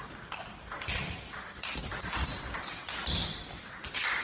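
Table tennis play in a sports hall: irregular thuds and sharp clicks of ball and footsteps, with short high squeaks of shoes on the hall floor.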